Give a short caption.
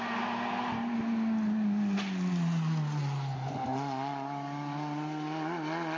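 Hillclimb race cars passing one after another at speed, each engine note climbing and dropping repeatedly as the cars accelerate and shift gear through the bends.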